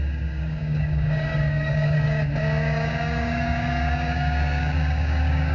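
Legend race car's engine running at high revs under racing load, heard from inside the cockpit. The pitch holds, breaks briefly about two seconds in, then climbs slowly as the car accelerates.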